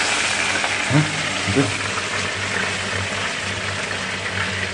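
Food frying in hot oil, a steady sizzle.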